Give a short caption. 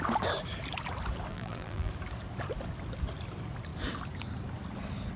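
Shallow sea water splashing and sloshing as people wade and move their arms through it, over a steady low rumble.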